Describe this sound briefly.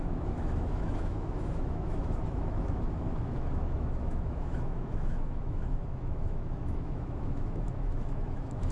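Isuzu city bus heard from inside the cabin while driving: steady engine and road noise.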